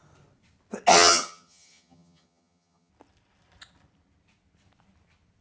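A person sneezing once, loud and sudden, about half a second in.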